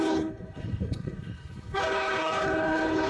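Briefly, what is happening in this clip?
Union Pacific genset switcher locomotive sounding its horn for a grade crossing: a short blast, a long one, another short one.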